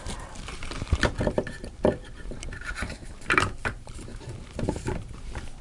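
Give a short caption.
Paper and craft materials being handled on a work surface: light rubbing and scraping with several short taps scattered through.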